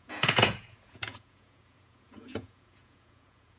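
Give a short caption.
Handling noise from a Kato HO turnout's plastic base and decoder circuit board being fitted together and set down.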